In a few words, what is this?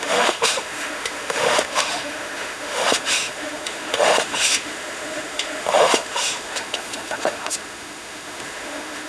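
cleaver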